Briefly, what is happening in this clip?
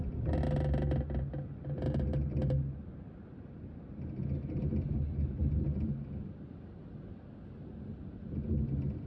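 Dwarf hamster running in a plastic exercise wheel: the wheel rumbles and whirs in spells that start and stop.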